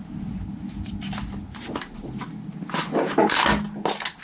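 Hands handling small engine parts and hoses: scattered light clicks and rustles, with a louder clatter of clicks about three and a half seconds in, over a faint steady hum.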